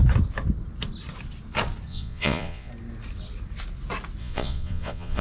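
Sharp plastic clicks and knocks as a honeycomb grille insert is pushed into and worked back out of a truck's plastic front bumper, the loudest click about two seconds in. A brief low rumble at the very start.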